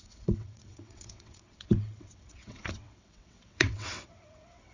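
Four light taps and thuds on a craft tabletop as paper scraps are handled and pressed down for a collage, with a short paper rustle right after the last tap.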